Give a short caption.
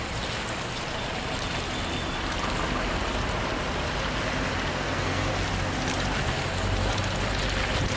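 A vehicle driving along a road, heard from the vehicle itself: steady engine and road noise.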